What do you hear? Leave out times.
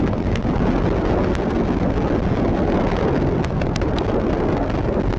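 Steady wind rush over the microphone of a motorcycle riding at speed, with the bike's engine and road noise underneath.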